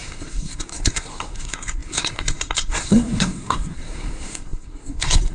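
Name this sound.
cordless drill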